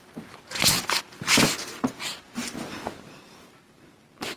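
Handling noise of a handheld phone being moved about: a few scattered soft knocks and rustles, with quiet between them.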